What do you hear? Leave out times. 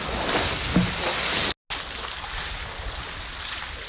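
Asian elephant sloshing and splashing through a wet mud wallow, with wind buffeting the microphone.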